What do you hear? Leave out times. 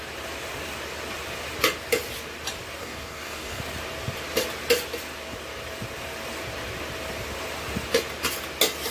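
Steel spoon scraping and clinking against the inside of a stainless steel pressure cooker as cooked rice is scooped out, about ten sharp metallic clinks at irregular intervals over a steady background hum.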